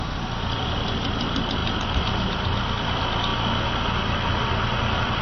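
Homemade axial-flux permanent-magnet motor/generator running at a steady speed with a faint, even hum, its generator coils loaded to charge the battery. A faint high steady whine joins about half a second in.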